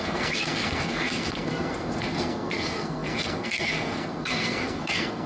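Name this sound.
stirring utensil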